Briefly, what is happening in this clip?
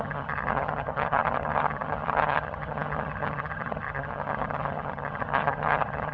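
Road and traffic noise picked up by a camera moving along a busy road.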